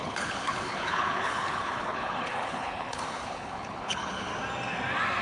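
Badminton racket strings striking a shuttlecock during a rally: a handful of sharp, short hits spaced about a second apart. Voices chatter across the hall underneath.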